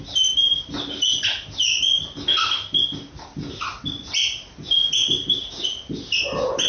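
Marker squeaking on a whiteboard while words are written: a quick, irregular series of short, high squeaks with soft taps between them.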